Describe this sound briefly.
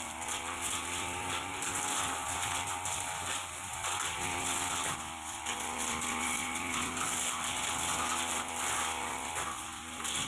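Backpack brush cutter's small engine running steadily as it cuts through light undergrowth, its pitch wavering slightly under load.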